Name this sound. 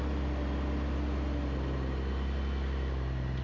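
truck engine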